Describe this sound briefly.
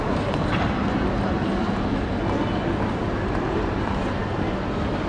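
Indoor shopping-mall ambience: a steady low rumble with a faint hum, distant voices of passers-by and a few light clicks.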